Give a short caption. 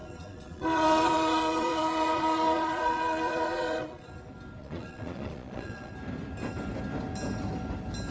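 Diesel switcher locomotive's air horn blowing for a grade crossing.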